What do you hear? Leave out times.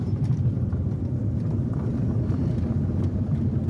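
Car driving along a gravel dirt road, heard from inside the cabin: a steady low rumble of engine and tyres, with scattered light clicks from the gravel.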